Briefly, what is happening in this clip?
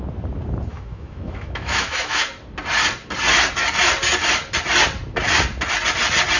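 A long-handled flat scraper rasping across a concrete floor in quick repeated strokes.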